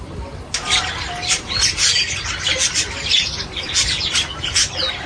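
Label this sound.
bird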